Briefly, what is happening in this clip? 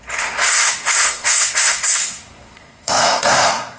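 Small rotary tool with a conical abrasive stone grinding rust off a steel buckle tongue.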